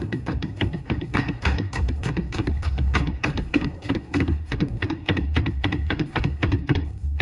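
Chef's knife rapidly chopping peeled garlic cloves on a wooden cutting board: a fast, even run of blade knocks on the wood, mincing the garlic, which stops just before the end.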